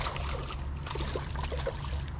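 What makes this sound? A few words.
fish splashing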